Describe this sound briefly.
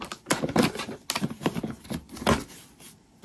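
Hard plastic toy parts being handled: clicks, taps and scraping as pieces of a plastic toy doctor set are moved and fitted together.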